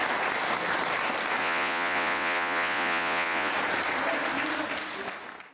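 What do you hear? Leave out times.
An audience applauding.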